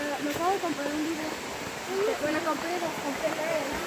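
Indistinct chatter of several people's voices, overlapping, with a steady rushing hiss underneath.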